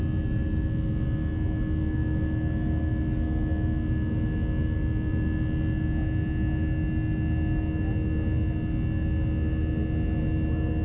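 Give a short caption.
Jet airliner's engines at climb power, heard inside the passenger cabin: a loud, steady low rumble with several steady held tones over it.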